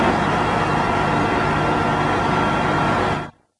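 Steady outdoor background noise with a faint low hum, cut off abruptly into silence shortly before the end.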